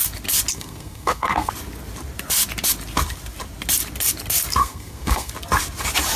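Gloved hands scrunching and dabbing freshly dye-sprayed sari silk against paper: scattered soft rustles and taps, the sharpest a double stroke about one and a half seconds in.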